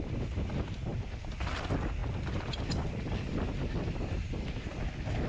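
Loud wind noise buffeting the microphone of a camera on a mountain bike riding downhill, with scattered knocks and rattles from the bike on the rough trail.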